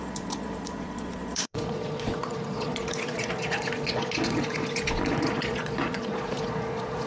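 Raccoon eating grapes: wet smacking and small irregular clicks from chewing and licking, over a steady low hum.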